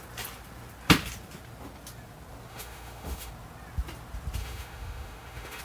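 Footsteps and knocks on a horse trailer's floor as firewood rounds are handled, with one sharp bang about half a second in, the loudest sound.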